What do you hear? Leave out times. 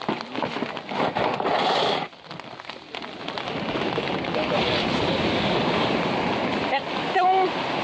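Steady rain hiss with people's voices talking now and then in the background.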